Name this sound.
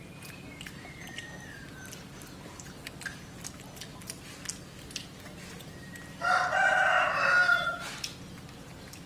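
animal call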